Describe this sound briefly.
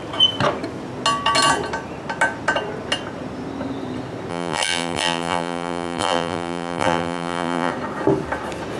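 Drill press running a twist bit through a steel plate.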